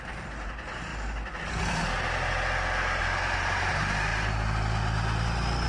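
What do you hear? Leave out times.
Motor grader's big turbo diesel engine running as the grader drives and turns.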